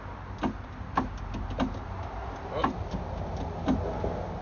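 Mercedes ML320 (W163) power window motor running on a newly fitted regulator: a steady whir with sharp clicks every half second to a second. The motor's gear may not be properly lined up with the regulator's gear teeth.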